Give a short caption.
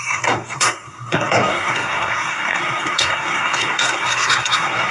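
Fish braise bubbling and sizzling at a simmer in a ceramic-coated pot, with a few light knocks.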